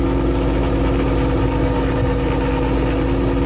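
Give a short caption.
A boat engine running steadily at a constant speed, a loud unbroken drone with a steady hum.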